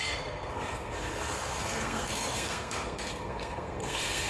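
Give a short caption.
Irregular scraping and brushing strokes on a tiled floor, typical of a broom sweeping and hand tools working at tiles.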